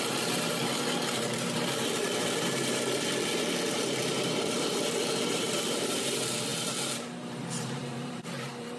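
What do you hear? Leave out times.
Grob NS18 vertical metal-cutting bandsaw's fine-tooth blade cutting through 10-gauge steel plate fed by hand: a steady rasping cut over the machine's running hum.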